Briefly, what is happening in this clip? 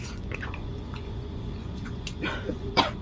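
Eating by hand: fingers mixing rice in a plastic tray and peeling shrimp, giving scattered small clicks and wet handling noises.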